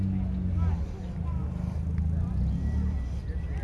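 A vehicle engine running with a steady low hum that dips slightly in pitch in the first second, with people talking in the background.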